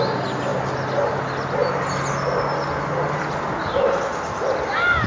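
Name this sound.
songbirds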